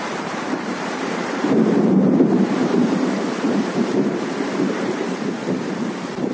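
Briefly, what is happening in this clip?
Heavy rain falling steadily in a storm.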